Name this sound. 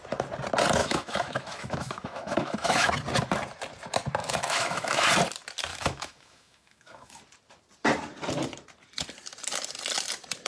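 card packs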